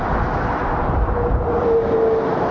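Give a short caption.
Road traffic passing on a dual carriageway.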